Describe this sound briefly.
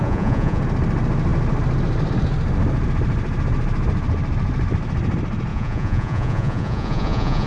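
Go-kart engines running steadily as the karts roll around the track, heard from the driver's seat of one kart.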